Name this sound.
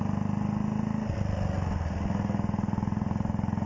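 motorcycle engine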